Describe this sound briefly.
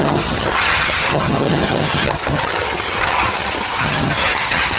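Ice hockey skate blades scraping and carving on rink ice, with sharp clacks of sticks and puck coming again and again.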